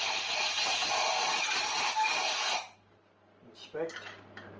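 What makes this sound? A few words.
air blow gun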